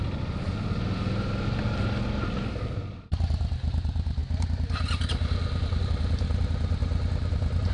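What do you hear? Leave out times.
Suzuki V-Strom's V-twin engine running on a rough trail, its note rising and falling with the throttle.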